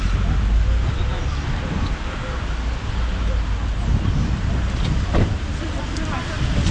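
Steady low rumble of wind buffeting the microphone, with one sharp knock about five and a half seconds in.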